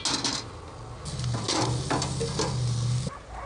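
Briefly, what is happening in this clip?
Steaks cooking on a charcoal grill: scattered crackles and clicks.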